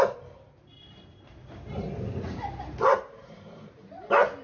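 German Shepherd dog barking: three loud single barks, one at the start and two more about a second apart near the end.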